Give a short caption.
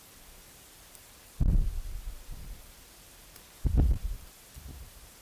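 Steady hiss from the recording.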